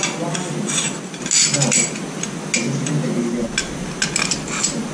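Light metal clicks, clinks and scrapes of 1911 pistol parts being fitted together during reassembly: the barrel handled and the slide assembly being slid onto the frame. The clicks are irregular, with a few louder ones about one and a half to two seconds in.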